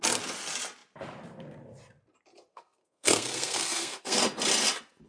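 Cordless drill with a 10 mm socket spinning nuts off a steel shipping-crate frame, running in four bursts of about a second each with a pause in the middle.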